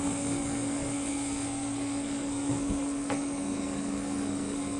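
Fan-assisted electric oven running with a steady hum, with a couple of brief knocks and clicks about three seconds in.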